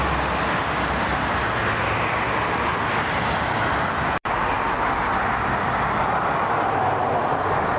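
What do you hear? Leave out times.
Steady street traffic noise, broken by four brief gaps.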